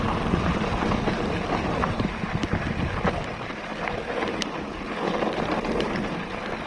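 Wind rushing on the microphone and mountain-bike tyres rolling over a dry dirt trail, with scattered ticks and rattles from gravel and the bike. The low rush eases about halfway through as the bike slows.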